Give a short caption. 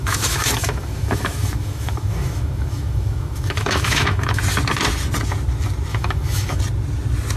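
Paper and cardboard rustling in several short bursts as a printed instruction sheet and cardboard pieces are handled in and out of a cardboard box, over a steady low hum.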